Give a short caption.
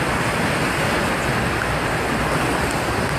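Surf breaking and washing against a rocky shore, with wind, a steady rushing noise.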